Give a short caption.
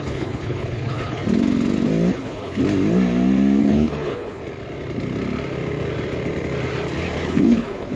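Beta X-Trainer 300 two-stroke dirt bike engine on the trail, its revs rising and falling over and over as the throttle is worked.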